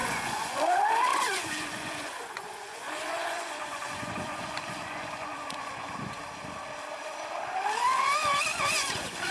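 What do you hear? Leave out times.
Pro Boat Miss Geico 29 brushless RC race boat running flat out on a 6S LiPo.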